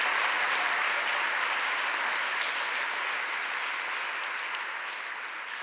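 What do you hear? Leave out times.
Audience applause.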